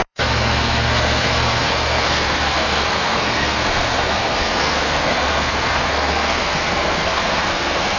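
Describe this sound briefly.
High, fast-flowing river water rushing steadily past a half-submerged low-water bridge.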